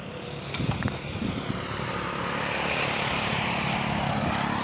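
A road vehicle passing by, its engine hum and tyre noise building up and easing off again. A couple of sharp clicks about a second in.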